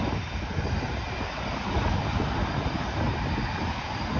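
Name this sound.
jet aircraft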